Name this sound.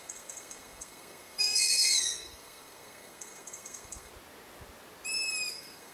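owl chick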